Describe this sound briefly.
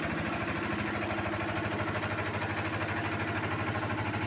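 Concrete mixer machine's engine running steadily at an even speed.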